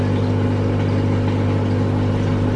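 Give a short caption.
Aquarium air pump humming steadily, with faint bubbling from the air-driven sponge filter.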